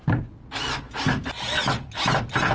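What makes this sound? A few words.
woodworking tool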